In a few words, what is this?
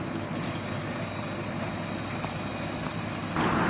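tram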